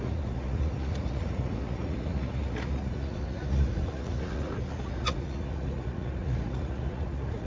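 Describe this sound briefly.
Engine and tyre rumble heard from inside a coach travelling at motorway speed, steady throughout.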